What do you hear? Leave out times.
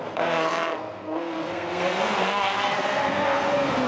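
Race car engines accelerating hard on a hillclimb, one car after another. The engine note climbs, drops back at each gear change and climbs again.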